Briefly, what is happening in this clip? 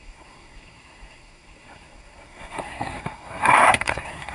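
Fly rod and line swishing in a cast, in two clusters of short loud bursts.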